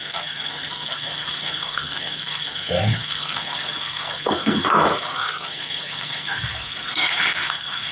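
Shrimp sizzling in hot oil and curry spice paste in a wok, a steady frying hiss. A short louder stir sound comes about four and a half seconds in, and there is a sharp knock near the end.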